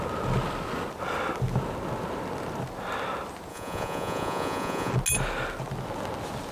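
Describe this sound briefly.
Soft breaths blown gently several times onto a glowing char cloth ember to keep it alight.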